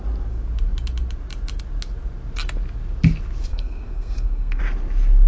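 Light scattered clicks and ticks from a hot glue gun and a metal alligator hair clip being handled while hot glue goes onto a felt circle, with one sharper click about two and a half seconds in. A low rumble builds near the end and is the loudest part.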